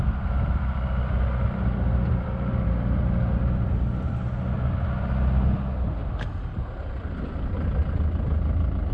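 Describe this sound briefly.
Safari vehicle's engine running as it drives along a forest track.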